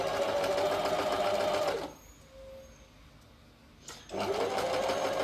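Janome 523H electric sewing machine stitching a narrow rolled hem in two short runs. Each run starts with the motor speeding up to a steady, rapid needle rhythm. The two runs are separated by a pause of about two seconds.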